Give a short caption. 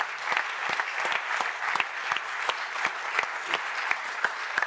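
Audience applauding, many hands clapping at a steady, even level.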